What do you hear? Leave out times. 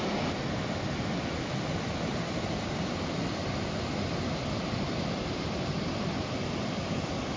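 Mountain stream rushing over rock cascades and a waterfall pouring into a plunge pool: a steady rush of water.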